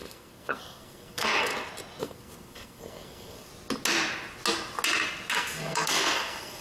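Brake spring pliers working a return spring onto the anchor post of a rear drum brake: irregular sharp metallic clicks and short scrapes of steel on steel, coming closer together in the second half.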